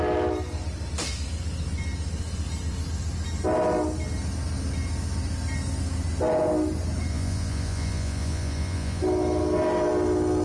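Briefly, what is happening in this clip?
Amtrak GE P42DC diesel locomotive approaching a grade crossing.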